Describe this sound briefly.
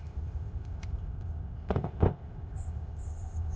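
Small metallic clicks and clinks of a deep socket and extension being handled as a glow plug is wound out of a Honda CR-V 2.2 diesel cylinder head by hand.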